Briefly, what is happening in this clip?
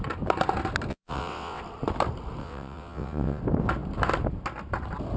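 Skateboard wheels rolling over rough asphalt with a steady rumble, broken by several sharp clacks as the board is popped and lands during flatground trick attempts.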